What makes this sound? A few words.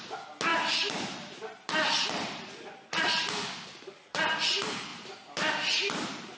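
punching bag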